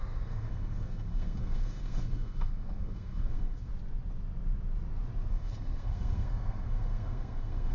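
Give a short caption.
Cab interior of a Toyota Tundra pickup driving slowly over a rough dirt trail: a steady low engine and road rumble.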